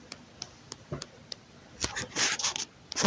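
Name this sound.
ticking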